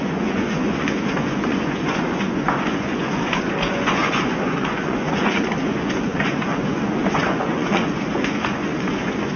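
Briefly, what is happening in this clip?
A crowd of people walking together, a steady dense patter of many footsteps with no one speaking.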